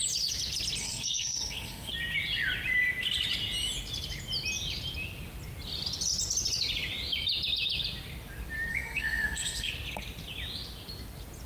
Soundscapes > Nature
20250418 15h00-16h44 - Gergueil forest chemin de boeuf
Subject : One of a few recordings from 10h37 on Friday 2025 04 18, to 03h00 the Saturday. Date YMD : 2025 04 18 Location : Gergueil France. "Chemin de boeuf". GPS = 47.23807497866109, 4.801344050359528 ish. Hardware : Zoom H2n MS mode (decoded in post) Added wind-cover. Weather : Half cloudy, little to no wind until late evening where a small breeze picked up. Processing : Trimmed and Normalized in Audacity.
Gergueil, nature, forret, field-recording, spring, ambience, birds, Forest, windless, 2025, Zoom-H2N, country-side, Bourgogne-Franche-Comte, H2N, ambiance, Rural, April, Mid-side, 21410, Cote-dor, France, MS